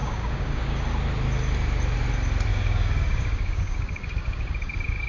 碧湖公園, Taipei City - Parks and Community
Frogs sound, Insects sound, Aircraft flying through, Traffic Sound
Neihu District, Taipei City, Taiwan, 4 May, 10:54